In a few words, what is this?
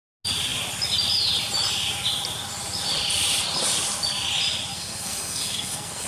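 wildlife chirping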